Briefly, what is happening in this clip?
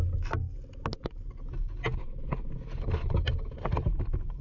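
Steady low rumble of the fishing boat's engine, muffled by a waterproof camera cover.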